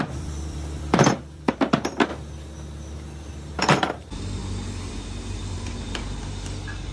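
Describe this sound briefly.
Cast metal brake cylinder bodies clinking and knocking against metal as they are handled.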